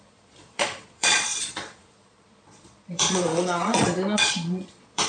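A metal utensil scraping and clinking against a glass mixing bowl as thick cake batter is stirred: a few short separate strokes in the first half, then a longer run of scraping about three seconds in.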